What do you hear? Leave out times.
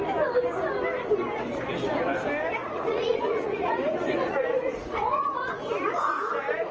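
A group of children chattering at once, many voices overlapping with no single voice standing out.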